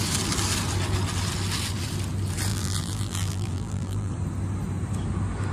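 Steady low hum of distant city traffic, with no distinct events standing out.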